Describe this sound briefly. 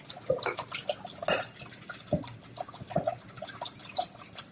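Wire whisk beating a thin wet cake batter in a glass mixing bowl, the wires clicking and tapping against the glass in quick, uneven strokes.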